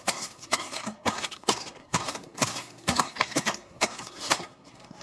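Shovel and hoe blades striking and scraping loose brick-and-stone rubble: a string of sharp, irregular hits, roughly two a second.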